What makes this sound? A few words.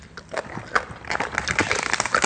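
chewing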